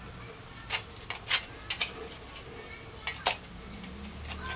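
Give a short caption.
Cleaver chopping into a goat head on a wooden chopping board: about nine sharp, irregular knocks.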